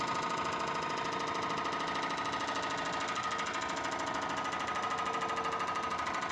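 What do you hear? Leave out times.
Hydraulic hammer on a Caterpillar 420E backhoe loader breaking up street pavement.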